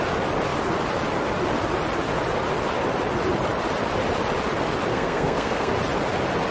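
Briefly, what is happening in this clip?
Steady, even rushing hiss like static, with no change in level or pitch.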